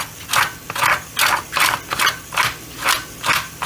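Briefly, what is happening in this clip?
Small metal clicks and clinks as a Stihl 025 chainsaw's clutch assembly, its shoes and springs, is fitted onto the crankshaft and turned by hand.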